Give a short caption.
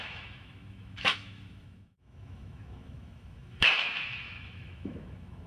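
Baseball bat striking baseballs in a batting cage.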